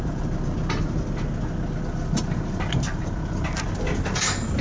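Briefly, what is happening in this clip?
Car rolling slowly over a broken, potholed road surface with puddles and loose gravel, heard from inside the cabin.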